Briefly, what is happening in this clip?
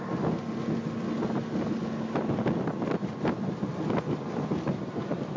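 Evinrude 115 HO G2 three-cylinder two-stroke outboard running steadily at high speed, pushing the boat at about 70 km/h. Wind buffets the microphone, and the hull knocks over chop many times.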